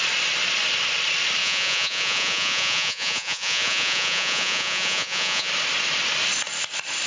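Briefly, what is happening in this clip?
1948 Chevrolet Fleetmaster's straight-six engine running steadily with no hood over it.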